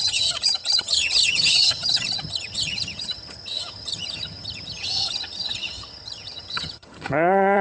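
Many birds chirping together in a dense chorus. Near the end a sheep gives one loud bleat lasting about a second.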